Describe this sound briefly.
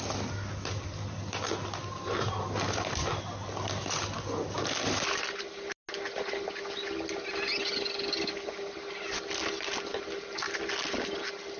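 Crackling of a plastic snack bag being handled, with scattered small clicks of eating by hand.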